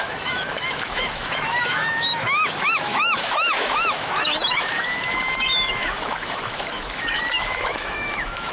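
Birds calling: a quick run of about six rising-and-falling calls a few seconds in, then a few longer, steady whistled notes, over a faint background hiss.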